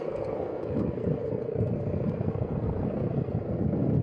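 Sendaren kite hummer droning steadily in the wind as a held tone. A rough, fluttering lower layer joins about a second in.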